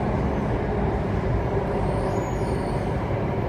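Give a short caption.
Alstom Metropolis C830C metro train heard from inside the car while running: a steady rumble of wheels on rail with a low hum underneath.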